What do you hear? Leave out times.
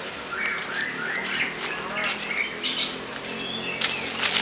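Small birds chirping in short high calls.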